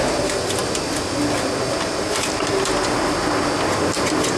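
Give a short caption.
Plastic external hard-drive enclosure and its metal drive cage being handled and wiggled by hand, giving scattered sharp clicks and knocks in a few small clusters.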